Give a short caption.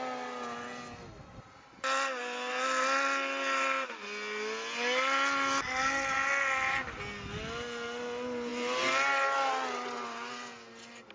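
Ski-Doo MXZ XRS two-stroke snowmobile engine revving as it rides across open snow, its pitch rising and falling again and again as the throttle is worked.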